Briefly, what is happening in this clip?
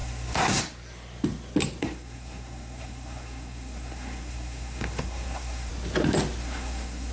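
Staple gun driving staples through upholstery fabric into a wooden chair frame.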